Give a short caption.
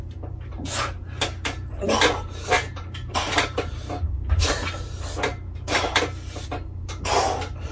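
Hard, irregular breathing from a man doing hanging leg raises and dips on a home power tower, mixed with knocks and rattles from the tower's metal frame. A steady low hum runs underneath.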